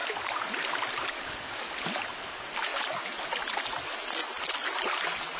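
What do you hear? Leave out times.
Choppy lake water lapping and splashing.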